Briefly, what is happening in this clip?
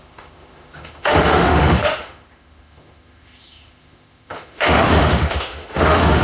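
Gamefisher 3 hp two-stroke outboard being pull-started.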